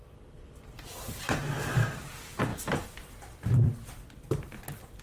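Handling noise: a rustle or scrape about half a second in, then several separate knocks and thumps, the loudest a dull thump about three and a half seconds in.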